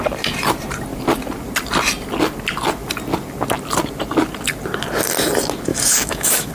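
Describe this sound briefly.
Close-up eating sounds: irregular sharp crunches and bites into fresh blue swimming crab, shell and legs cracking between the teeth, with chewing in between.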